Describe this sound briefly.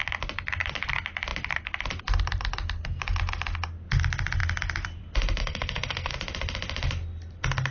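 Fast, continuous typing on a Monka (Xinmeng) 3075 Pro V2 gasket-mounted mechanical keyboard, fitted with a polycarbonate plate, Monka Sea Salt switches and double-shot PBT Cherry-profile keycaps, with a few short pauses.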